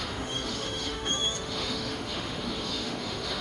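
Birds chirping in the background, with three short whistled notes starting a little under half a second in, over a steady low outdoor hum.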